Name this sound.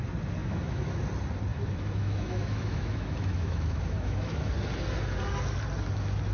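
rotisserie spit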